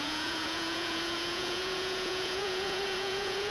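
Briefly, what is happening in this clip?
Small two-stroke nitro glow engine (SH PT21-P3, 3.48 cc) of a 1/8 scale RC buggy, heard from on board, revving up and down repeatedly as the car is driven.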